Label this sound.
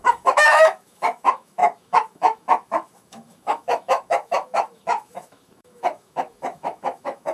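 chicken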